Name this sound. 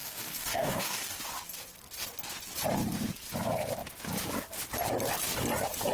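dog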